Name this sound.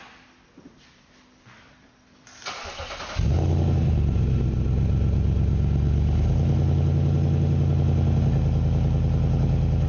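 car exhaust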